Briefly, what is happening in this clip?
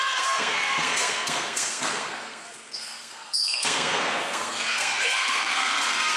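Volleyball rally in an echoing sports hall: the ball thuds off hands and floor while players and spectators shout.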